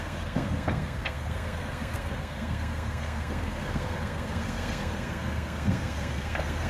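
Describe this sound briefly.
Jeep Wrangler engine running at low speed as it works up a rocky trail towing a teardrop trailer, a steady low rumble with a few sharp knocks from tyres and rocks.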